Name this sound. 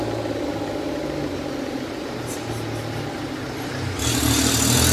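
vehicle engine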